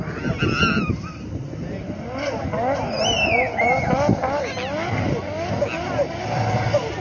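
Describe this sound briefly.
A drift car's engine revving hard, rising and falling, while its tyres squeal in several wavering bursts as it slides sideways through a corner.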